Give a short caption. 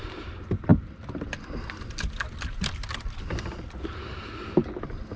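Water lapping against a small fibreglass boat, with scattered light clicks and knocks as pliers work the hook out of a barracuda lying on the deck.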